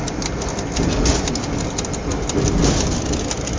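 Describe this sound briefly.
A train running along the track, heard from inside the locomotive cab.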